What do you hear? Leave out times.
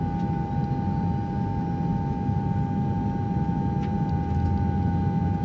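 Jet airliner cabin noise while taxiing: a steady engine rumble and hiss with a constant high whine.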